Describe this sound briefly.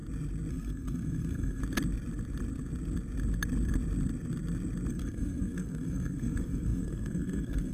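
Mountain bike riding along a snowy forest trail: a steady low rumble of tyres and wind buffeting the camera's microphone, with occasional sharp clicks and knocks as the bike jolts over bumps.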